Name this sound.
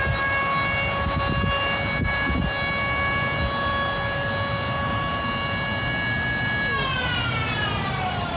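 siren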